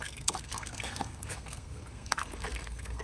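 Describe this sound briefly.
Water poured and splashing in a glazed basin as hands wash red chilies and limes in it.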